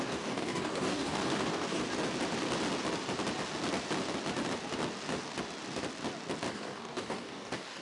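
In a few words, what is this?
fireworks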